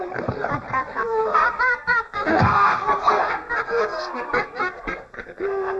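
Several people laughing in quick repeated bursts, jeering laughter rather than speech.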